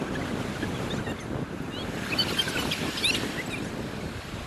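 Ocean surf breaking and washing up the sand in a steady rush, with a few faint short high sounds in the middle.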